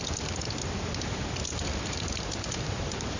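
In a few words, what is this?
crackling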